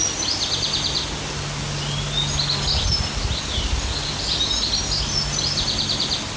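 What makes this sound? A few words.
songbird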